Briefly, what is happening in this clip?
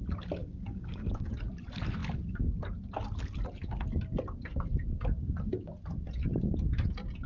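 Water lapping and splashing at the side of a small fishing boat, over a low rumble of wind on the microphone, with scattered knocks and clicks.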